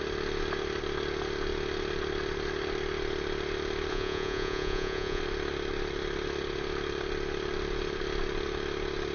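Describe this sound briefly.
Small single-cylinder four-stroke Honda dirt bike engine running under way at steady, unchanging revs, heard from the handlebars.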